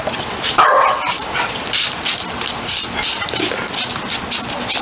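Boxer puppy barking, one loud sharp bark about a second in, followed by light repeated scuffs and clicks.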